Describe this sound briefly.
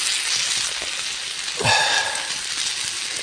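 Steak sizzling over an open campfire, a steady crackling hiss.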